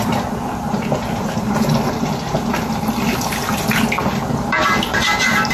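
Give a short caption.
Wooden spoon stirring a thick chicken stew in an aluminium pot, scraping and knocking against the pot.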